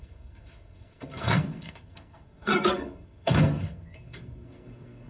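Three clunks, the middle one doubled, then a short high beep and a steady low hum that starts near the end: a microwave oven's door being shut and the oven started, running to reheat food.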